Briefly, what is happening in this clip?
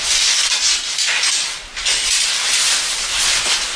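Tent rainfly fabric rustling and swishing in irregular bursts as it is pulled and handled over the tent.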